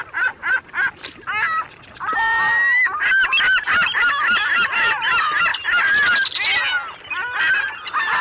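Many birds honking at once, short calls that rise and fall and crowd over one another, with one longer held call about two and a half seconds in.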